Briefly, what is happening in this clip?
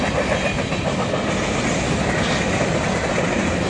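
Freight cars of a long mixed manifest train rolling past at speed: a steady, loud rumble and clatter of steel wheels on the rails.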